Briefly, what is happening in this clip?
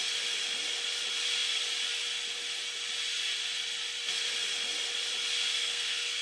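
Sandblasting cabinet in use: a steady hiss of air and abrasive grit from the blast nozzle striking a small rusty metal fitting, stripping the rust.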